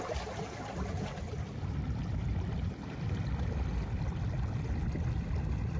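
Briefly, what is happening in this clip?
Stormwater rushing out of a drain outlet and churning into a flooded stream: a steady rush of water.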